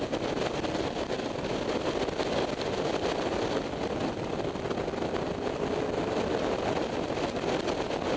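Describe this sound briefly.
Steady wind noise over the microphone of a Honda CBR600F3 on the move at road speed, with its inline-four engine running underneath and its pitch rising and falling slightly a couple of times.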